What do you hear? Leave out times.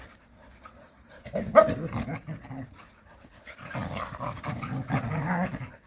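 Several Jindo dogs play-fighting, growling and panting in irregular rough bursts, with a few sharper, louder cries.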